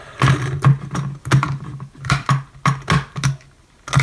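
Silicone bubbles of a pop-it fidget spinner being pressed one after another: about ten sharp, hollow pops at an irregular pace.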